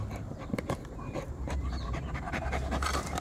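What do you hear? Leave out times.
Poodle panting and sniffing with its nose in a hole it is digging in the dirt, with short irregular scuffs and snuffles.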